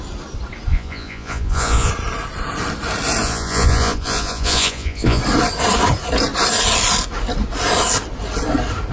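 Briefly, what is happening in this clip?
Draw knife scraping the outer bark off a lime (linden) pole in repeated, uneven strokes, stripping it down to the bast layer used for cordage.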